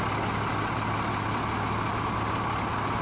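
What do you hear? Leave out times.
Cummins 5.9-litre diesel engine of a Ford F800 bucket truck running steadily while it powers the hydraulic aerial boom.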